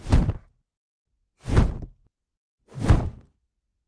Sound effects > Human sounds and actions
custom heavy whoosh punch kick thud impact sound 10022025
bradmyers, karate, combat, big, bodyfall, whoosh, fighting, knockout, fight, impact, TMNT, punch, kick, heavy, maritalarts, fighter, thud, intense, battle, close, hit, jeffshiffman, kicking, nick, melee, attack, boxing, kung-fu, brawl